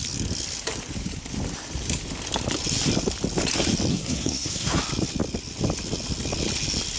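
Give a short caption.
Silverback Slider LT full-suspension mountain bike running fast down a dirt and leaf-covered forest singletrack: tyres on the ground, with the chain and frame rattling and clacking over bumps. Wind buffeting the camera's microphone adds a steady low rumble.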